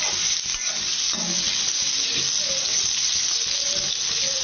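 Chopped onions with whole coriander, cumin seeds and dried red chillies sizzling steadily in hot oil in a kadai while a spatula stirs them, scraping and clicking against the pan now and then.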